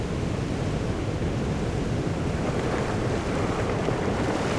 Soundscapes > Nature
waves move pebbles - short - montana de oro - 01.02.24
A wave breaks on the shore, giving a voice to stones. Montaña de Oro, California Recorded with Zoom H6 xy or ms mic I don't remember which